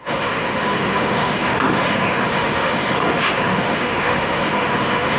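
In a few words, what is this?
mechanical hum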